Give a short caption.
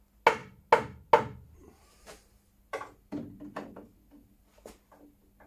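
Wooden parts and hand tools knocking and tapping on a table saw's top as a clamped support piece is squared up.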